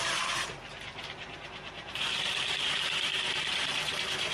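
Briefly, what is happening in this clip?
Ford 4000 tractor driving a Foley Belsaw circular sawmill through a big dried oak log, on a cut the owner calls too much for the little Ford.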